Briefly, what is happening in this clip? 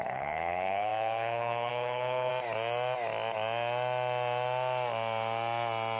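Stihl 070 two-stroke chainsaw running at full throttle as it cuts into the base of a standing tree trunk, its pitch dipping briefly several times under load.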